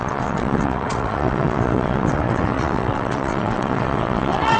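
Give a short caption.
Ballpark ambience.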